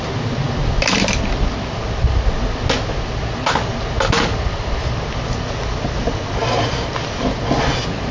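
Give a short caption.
Clamps being released and taken off a wooden bench top.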